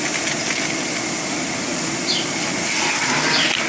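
Large cucumber leaves and vines rustling as they are pushed aside by hand, with a few sharper rustles near the end over a steady background hiss.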